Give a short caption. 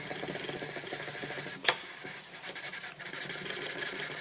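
1200-grit sandpaper on a hand block rubbing across a heat-treated steel knife blade. Short scratchy strokes and handling clicks come first.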